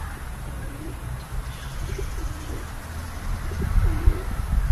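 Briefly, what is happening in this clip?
Feral pigeons cooing.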